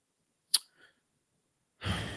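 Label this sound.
sigh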